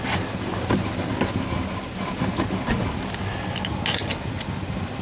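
Light metallic clicks and scrapes of a steel punch working the bent tabs of a lock washer against the rear-axle hub nut, a few single clicks early and a quick cluster of sharper clicks about three and a half seconds in.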